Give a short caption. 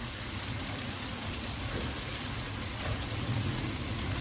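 Battered pisang sale (dried banana) pieces frying in hot oil in an aluminium wok: a steady sizzle with scattered small pops and crackles, over a low steady hum.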